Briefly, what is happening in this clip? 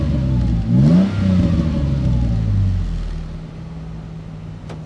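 Ford Mondeo ST220's 3.0-litre V6 running cold and warming up, blipped repeatedly in a series of short rev rises and falls.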